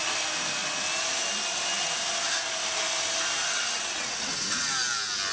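Corded electric chainsaw running steadily as it cuts into a block of ice, a constant motor whine over the hiss of the chain through the ice. The sound dips briefly near the end.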